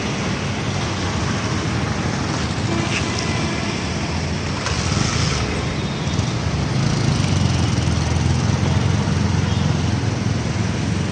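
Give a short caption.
Steady road traffic noise.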